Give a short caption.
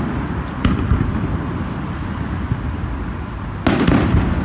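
Aerial fireworks display: shells bursting with sharp bangs over a crackling hiss.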